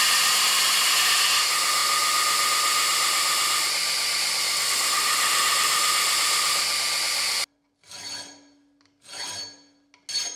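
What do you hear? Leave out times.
A belt grinder grinding a pattern-welded steel blade in two long spells with a short break, a steady abrasive hiss.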